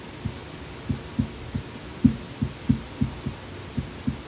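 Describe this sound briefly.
Dry-erase marker writing on a whiteboard.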